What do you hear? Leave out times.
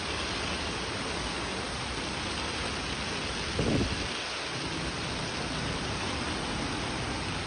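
Heavy rain and floodwater running through a street, a loud, steady hiss.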